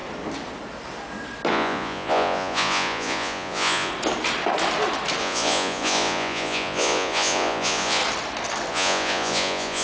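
Sharp knocks and smacks of drill rifles being handled in an armed exhibition drill routine: rifles slapped into hands, caught and grounded on a hardwood floor. The knocks come irregularly from about a second in, the first one the loudest.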